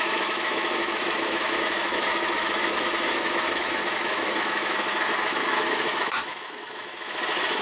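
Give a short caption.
Electric motor of a 1960s-era Kenwood Chef stand mixer running steadily with a whirring hum.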